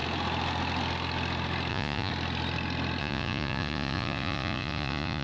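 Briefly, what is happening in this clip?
Massey Ferguson 240 tractor's three-cylinder diesel engine running steadily as it pulls a tine cultivator through flooded paddy mud.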